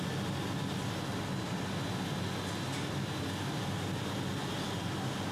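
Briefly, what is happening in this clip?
Steady roar of a glassblowing workshop's furnace and burner blowers. A handful of sharp metal clinks from tools and the steel blowpipe are heard over it.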